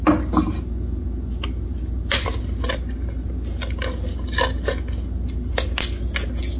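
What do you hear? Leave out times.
Scattered clicks, taps and rustles of gloved hands handling a small plant with its soil and setting it into a glazed ceramic planter.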